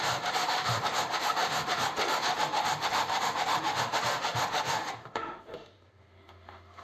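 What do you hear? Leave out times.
A block of ice being grated on a metal box grater, shaving it to fine snow.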